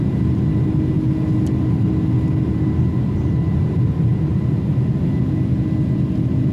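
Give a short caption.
Inside the cabin of a Boeing 747-400 climbing after takeoff: its General Electric CF6-80C2 turbofans make a steady, loud low rumble, with a constant high whine over it.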